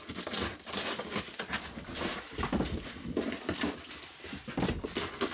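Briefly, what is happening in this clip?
Packing tape being torn off a cardboard box and the cardboard flaps handled: an irregular string of crackling, tearing and rustling sounds with short pauses.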